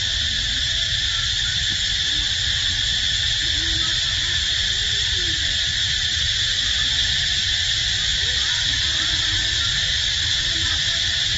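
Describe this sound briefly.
A steady chorus of forest insects, a continuous high-pitched drone that holds an even level.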